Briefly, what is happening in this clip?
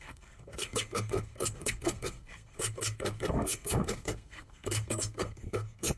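Flat file rasping across the depth gauges (rakers) of a Husqvarna saw chain, two strokes on each raker, to lower them after the cutters were ground well back.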